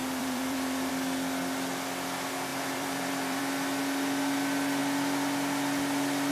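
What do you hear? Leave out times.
Nissan GT-R's VR38DETT 3.8-litre twin-turbo V6 running on an engine test bench, held at one steady engine speed under heavy load, hot enough that its turbocharger glows red. The note holds its pitch and grows slowly louder.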